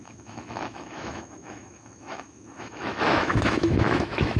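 Handling noise close to the microphone: rustling and knocks of a hand and sleeve against the phone while a caught fish is gripped, growing louder over the last second and a half, with a sharp knock near the end.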